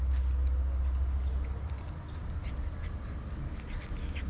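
A cat crunching dry kibble, a scattered run of short crisp crunches that come thicker in the second half, over a steady low rumble.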